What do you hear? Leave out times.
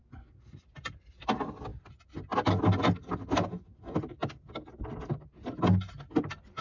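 Hand tools and metal battery-cable hardware clinking, knocking and rattling as battery terminal connections are worked on by hand. The sounds come in scattered bursts.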